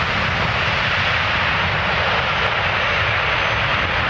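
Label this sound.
jet engine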